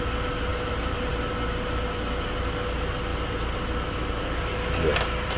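Steady mechanical hum with a constant faint tone, and a single click about four and a half seconds in.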